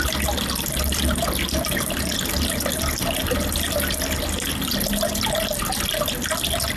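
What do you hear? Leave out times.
Water in a freshwater aquarium bubbling and trickling steadily, full of small drip-like pops, over a low hum.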